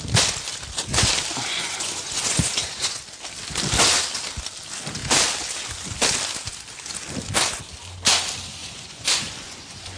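Machete slashing through dry bush and grass: a series of sharp swishing cuts, roughly one a second at an uneven pace.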